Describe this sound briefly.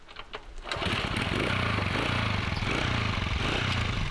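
A few clicks.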